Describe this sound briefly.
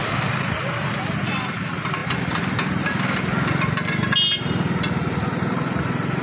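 A vehicle engine running steadily with a low hum, under indistinct outdoor chatter from a crowd of people working.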